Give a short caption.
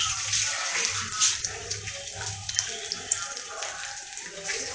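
Battered mushroom pakodas deep-frying in hot oil in a kadai: a steady sizzle with fine crackling.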